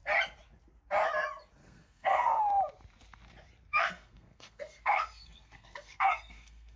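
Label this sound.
dog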